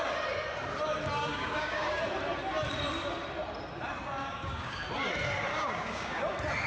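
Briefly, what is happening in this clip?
Youth basketball game in an echoing gym.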